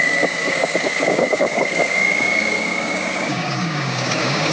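Road and engine noise with a steady high-pitched whine. After a cut about three and a half seconds in, a car engine runs, its pitch dropping and then climbing again as it revs.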